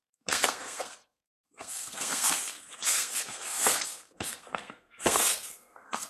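A cardboard shipping carton being handled and its packing tape slit open: scraping and rustling noises in several bursts, one short burst about half a second in, a longer stretch through the middle, then three shorter ones near the end.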